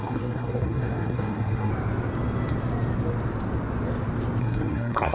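Domestic geese gabbling with a short run of low honks about five seconds in, over a steady low rumble.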